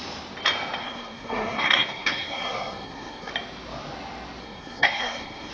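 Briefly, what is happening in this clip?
Iron weight plates on plate-loaded dumbbells clinking as the dumbbells are curled.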